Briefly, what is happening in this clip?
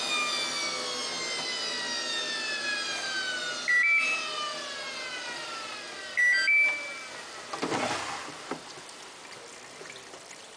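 Samsung WF8804RPA front-loading washing machine's drum spin winding down.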